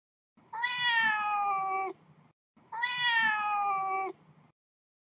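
A cat meowing twice: two long, matching meows about two seconds apart, each rising slightly and then sliding down in pitch.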